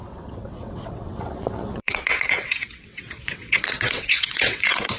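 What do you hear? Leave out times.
Crunchy chewing or munching sounds.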